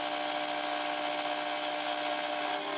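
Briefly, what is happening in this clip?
Sherline milling machine's spindle running with an end mill taking a facing cut across a 4140 pre-hard steel block: a steady whine with several held tones.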